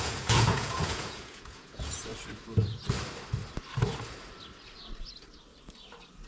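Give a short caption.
Wooden knocks and clunks as wooden frames are handled.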